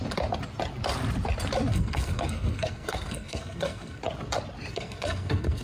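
A harnessed horse's hooves clip-clopping at a walk on concrete as it pulls a cart, about three even beats a second.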